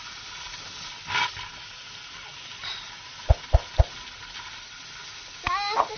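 Steady hiss with three sharp dull thumps about three and a half seconds in, then a small child's high, wavering voice near the end.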